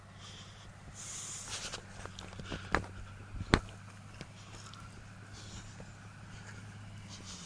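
Distant 4WD engine running at a steady low pitch as the vehicle comes back down a steep sand hill. Two sharp knocks come about two and a half and three and a half seconds in, the second the loudest.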